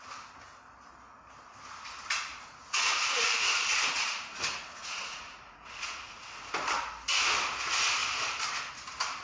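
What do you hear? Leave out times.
Metal chainmail jingling and rattling in several bursts as the mail shirt is dragged off over the head.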